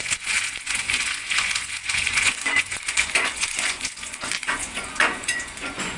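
Mustard seeds spluttering and curry leaves crackling in hot ghee, a tempering (tadka) in a small aluminium pan, with a steel spoon stirring and scraping against the pan; one sharp knock of the spoon on the pan about five and a half seconds in is the loudest sound.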